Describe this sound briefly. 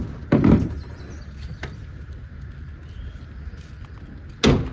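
Several sharp knocks and clunks of tools and parts being handled while working on a radiator hose clamp.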